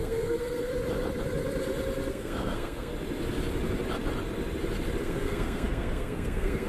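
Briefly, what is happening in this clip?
Electric go-kart motor whining, its pitch following the kart's speed.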